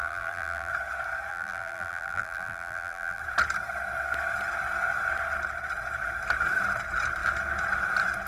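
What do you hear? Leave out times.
Air-cooled VW engine of a beach buggy running steadily while driving over rough dirt and grass, heard from on board, with a few short knocks from bumps in the ground.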